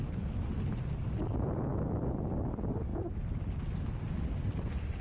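Mountain bike rolling fast over a dirt and gravel track: steady wind rush on the microphone, with tyre crunch and short rattles and knocks as the bike bounces over the stones.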